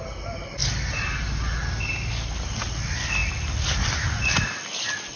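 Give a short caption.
Crows cawing over and over.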